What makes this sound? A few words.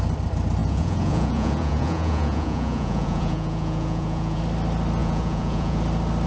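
car engine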